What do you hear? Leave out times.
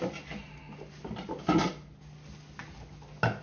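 Kitchen clatter.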